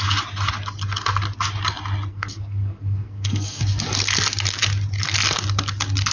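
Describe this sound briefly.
Hands handling a sticker set's clear plastic wrapping and cardboard packaging.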